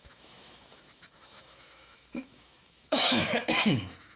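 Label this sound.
cough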